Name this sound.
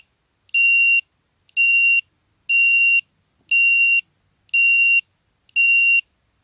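reversing alarm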